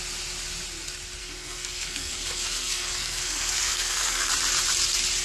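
N-gauge model freight train, an electric locomotive hauling wagons, running past on the track, its wheels rolling on the rails and its motor running. The sound swells as the train passes close, loudest about three and a half to four and a half seconds in, then eases.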